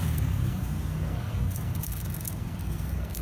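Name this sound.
traffic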